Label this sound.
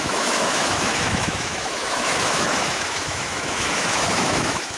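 waves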